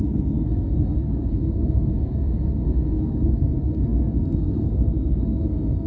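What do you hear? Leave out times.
Inside the cabin of a jet airliner during the landing roll: steady, loud rumble of the engines and wheels on the runway.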